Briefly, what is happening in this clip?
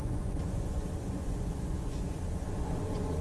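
Volvo XC90 D5's four-cylinder twin-turbo diesel and its tyres heard from inside the cabin while driving: a steady low rumble with an engine note that rises and falls gently.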